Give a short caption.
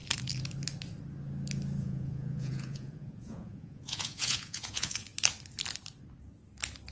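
Plastic candy wrappers crinkling as wrapped sweets are picked up and moved about, in three bouts of rustling.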